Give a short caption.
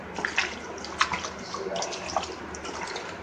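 A hand squeezing and mixing chicken pieces in a yogurt-and-spice marinade in a steel bowl.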